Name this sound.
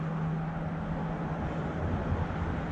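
ambient noise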